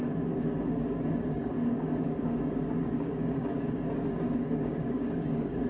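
Steady low hum in a small room, with a couple of faint light clicks.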